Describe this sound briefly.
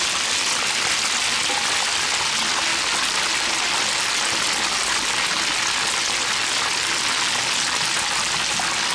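Deep-frying oil sizzling steadily and vigorously around battered baby crabs in a large wok.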